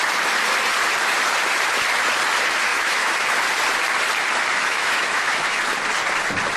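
Live audience applauding steadily at the end of a comedy sketch, many hands clapping together in a dense, even patter.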